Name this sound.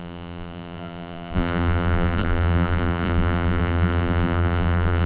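stream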